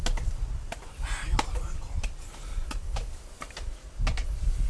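Footsteps of a hiker climbing a rocky mountain path, sharp clicks at an even walking pace of about one and a half steps a second, over a steady low rumble on the microphone.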